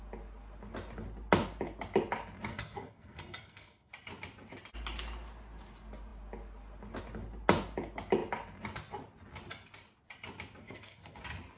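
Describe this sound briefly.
Screwdrivers and plastic trim parts clicking and tapping as the screws, trim caps and clips on a Mitsubishi's inner door trim are undone.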